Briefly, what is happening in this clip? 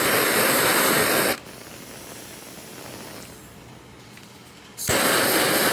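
Handheld kitchen torch firing in three bursts of hissing flame.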